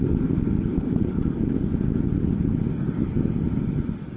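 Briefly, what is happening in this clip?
Boeing 787-9 airliner's jet engines rumbling on the landing rollout.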